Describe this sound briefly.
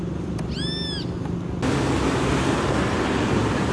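Road traffic on a city avenue.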